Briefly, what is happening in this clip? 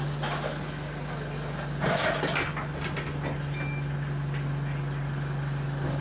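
Idling engine of Go-Ahead London bus SE129, whose exhaust is burst, running as a steady low hum while the bus waits at a stop.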